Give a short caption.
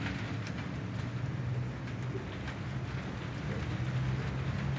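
Steady rain falling, an even hiss flecked with many small drop impacts, with a low steady hum underneath.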